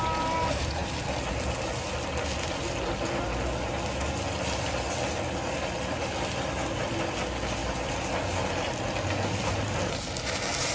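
Handheld butane blowtorch flame hissing steadily as it sears skewered tuna chunks, with oil sizzling in the pan underneath.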